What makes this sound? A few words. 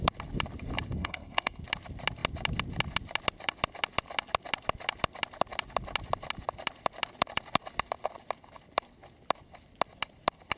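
dog footsteps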